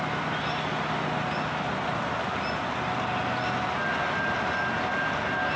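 Diesel freight locomotives approaching in the distance: a steady low engine hum under a wash of noise, with a thin high steady tone joining about three and a half seconds in.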